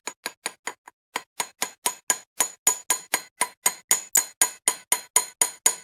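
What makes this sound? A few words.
hammer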